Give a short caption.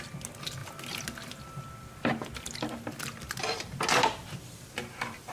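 Raw gulab jamun dough balls sliding off a plastic plate and dropping into a pan of frying oil: a run of small, irregular plops and clicks.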